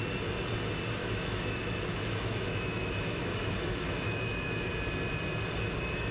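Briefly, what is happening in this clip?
MiG-15's single centrifugal-flow turbojet heard from inside the cockpit in flight: a loud, steady rumble and roar with a high whine that holds level.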